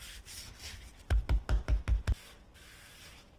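Gloved hands rubbing flour over a block of noodle dough on a wooden board, a dry rubbing hiss. About halfway through comes a quick run of about six sharp pats of the hands on the dough, then the rubbing goes on briefly.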